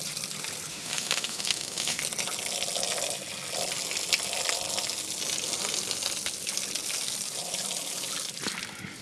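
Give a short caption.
Water gushing from a garden hose in a steady hiss.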